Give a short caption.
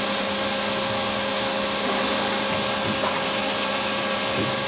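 1999 Star SA-12 CNC Swiss-type lathe with a spindle running at 2000 rpm, making a steady machine hum and whine.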